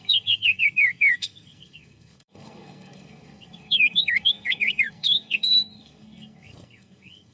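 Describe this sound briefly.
Common iora (cipoh) singing.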